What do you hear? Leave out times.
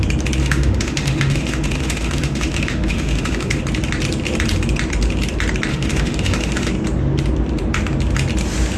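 Steady, fast typing on a JJW Moment mechanical keyboard: stock, unlubed MX clear-top red linear switches in a half-gasket-mounted case with a polypropylene plate and no dampening, under GMK Tuzi keycaps, giving a dense stream of key clacks. The owner blames the unmodded switches for a sound he dislikes.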